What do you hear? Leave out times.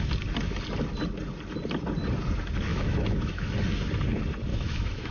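Wind buffeting the microphone on a kayak on choppy open water, a steady low rumble with water lapping at the hull.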